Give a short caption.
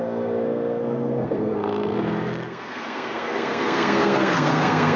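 V8 touring race cars running hard at high revs.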